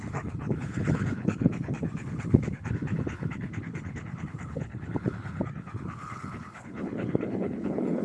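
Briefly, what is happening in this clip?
A dog panting in quick, steady breaths.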